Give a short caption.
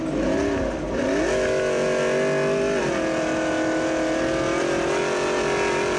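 Super stock dirt-track race truck's engine heard from inside the cab, running hard under racing load.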